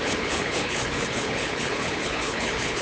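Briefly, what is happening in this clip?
Graphite pencil scratching on sketchbook paper in a run of quick, even hatching strokes.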